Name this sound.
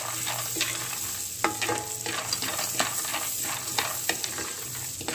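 frying peanuts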